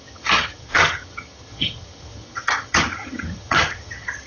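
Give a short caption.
Handling of a Blu-ray case and its paper inserts.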